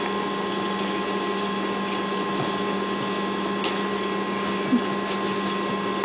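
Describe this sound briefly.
Steady electrical hum of room tone.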